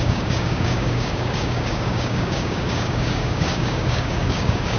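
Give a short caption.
Fingertips and nails scratching and rubbing the soft velvety fabric of a Squishmallow plush toy.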